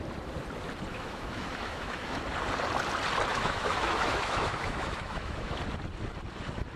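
Small waves washing and breaking over shallow water at a sandy shore, swelling to a louder wash about halfway through, with wind buffeting the microphone.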